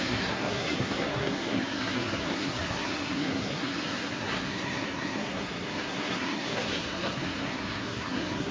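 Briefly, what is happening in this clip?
Wind and sea rushing past an Alberg 30 sloop sailing under reefed main in a building breeze, a steady wash of water along the hull.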